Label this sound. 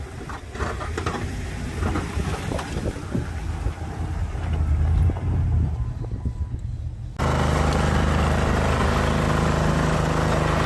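snow blower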